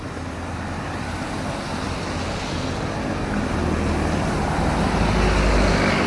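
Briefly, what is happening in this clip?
Road traffic passing on a wet road.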